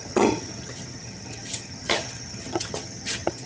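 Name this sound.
pouring water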